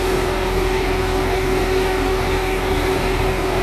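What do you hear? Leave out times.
Truck-mounted concrete boom pump running steadily.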